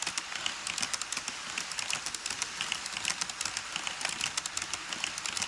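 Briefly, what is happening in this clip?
HO-scale model train rolling on KATO Unitrack, its metal wheels making a dense clicking rattle over the track.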